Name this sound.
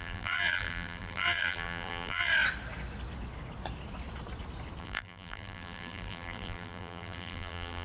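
crow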